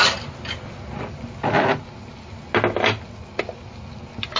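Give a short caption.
Kitchenware clattering.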